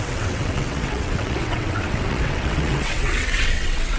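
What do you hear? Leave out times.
Heavy rain falling steadily.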